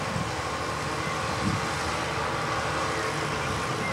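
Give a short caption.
Tractor engine running steadily while it drives a Vicon round baler picking up cut grass, with a steady whine from the machinery.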